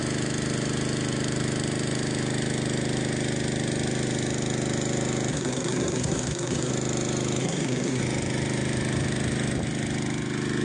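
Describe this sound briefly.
Engine of a 3-inch water pump running steadily below full throttle, pumping water through the hoses.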